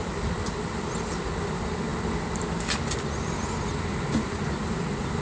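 Honeybees buzzing in a steady low hum around an open Langstroth hive box. A couple of sharp wooden clicks come a little after halfway as the frames are handled.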